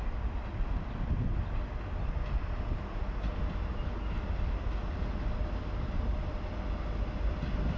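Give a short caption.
EP1M electric locomotive hauling a passenger train, approaching and passing close by: a steady rumble that grows louder.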